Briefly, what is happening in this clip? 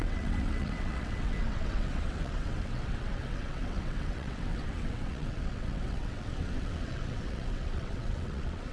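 Steady road traffic on a busy city avenue: a continuous rumble of car engines and tyres.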